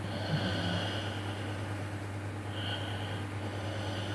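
A man breathing slowly through his nose close to the microphone, a few hissing breaths in and out, over a steady low hum.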